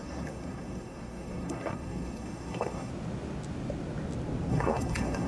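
A person drinking from a glass, with a few short swallowing gulps, over a steady low rumble of strong wind outside.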